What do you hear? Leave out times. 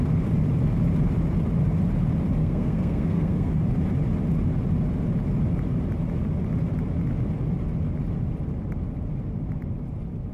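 Cab noise of a 1998 Ford Expedition with a 5.4 L V8: steady engine and road noise at about 60 mph that fades as the truck slows to a stop, leaving a quieter idle.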